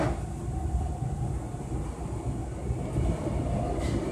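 Toronto subway train on Line 2 pulling out of a station, heard from inside the car: a steady low rumble of the car running on the rails. A single sharp knock sounds just after the start.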